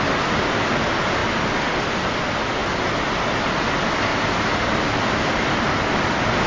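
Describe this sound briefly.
Sea waves washing onto a rocky shoreline.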